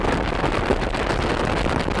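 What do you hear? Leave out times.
Wind rushing over the microphone of a phone carried on a moving motorbike, with road and engine noise beneath.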